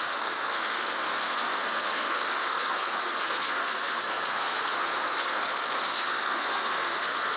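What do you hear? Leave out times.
Heavy rain pouring steadily onto wet paving slabs, puddles and garden shrubs: an even, dense hiss with no let-up.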